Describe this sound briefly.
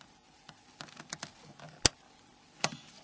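Plastic antenna cover of a Nokia N93 being clicked into its housing by gloved fingers: three sharp plastic snaps.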